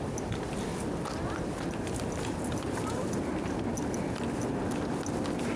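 Footsteps of a hiker walking downhill on a dirt and rock trail: irregular crunching clicks of boots on soil and stones over a steady low rushing noise.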